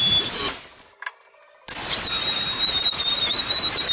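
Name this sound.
router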